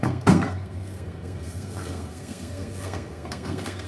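Plastic housing of a Kyocera laser printer knocking against a wooden workbench as it is handled and set down: two knocks close together near the start, the second the loudest, then a few faint handling clicks.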